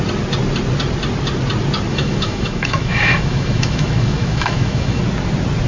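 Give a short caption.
Kitchen utensils clicking and scraping against a stainless steel mixing bowl and a metal baking tray as soft cookie dough is worked, scooped out and pressed.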